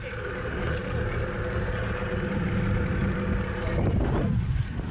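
Outboard motor of a Progress aluminium motorboat running steadily under way, with wind buffeting the microphone. A louder burst of noise about four seconds in.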